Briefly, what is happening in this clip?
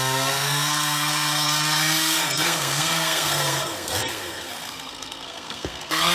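A chainsaw cutting oak wood.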